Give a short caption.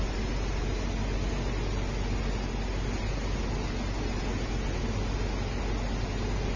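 Heavy rain pouring down, a steady loud hiss, with a low rumble underneath from a locomotive and coach rolling slowly past on the yard tracks.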